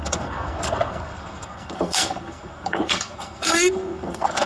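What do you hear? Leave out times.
Steel bandsaw blade being worked by hand onto the wheels and guides of a Porter-Cable 7724 PortaBand: irregular clicks, taps and knocks of the blade and hands against the metal wheels and frame.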